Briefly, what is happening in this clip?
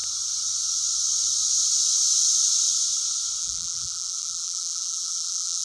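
Really loud chorus of Brood X periodical cicadas: a dense, steady, high-pitched buzzing drone with a lower hum beneath it, swelling and easing slowly in waves.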